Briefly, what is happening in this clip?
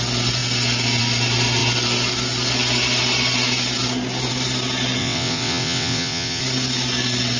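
Rotary carving tool with a cylindrical diamond burr grinding wet fire agate: a steady motor hum under a high, gritty grinding hiss.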